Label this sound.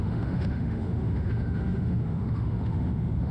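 police siren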